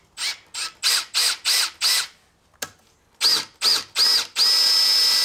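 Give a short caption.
Cordless drill boring holes through an aluminum square-tube crossbar with a twist bit.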